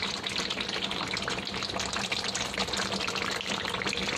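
Thick rendang sauce bubbling and popping in a pot on the stove as it is cooked down: a steady dense crackle of small pops.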